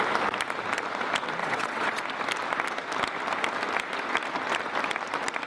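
Audience applauding steadily in a large hall, a dense mass of handclaps after a keynote speech ends.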